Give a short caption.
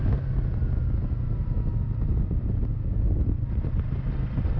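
Yamaha MT-03 motorcycle riding through town, its engine note rising and falling several times as it speeds up, shifts and slows, under heavy wind buffeting on the microphone.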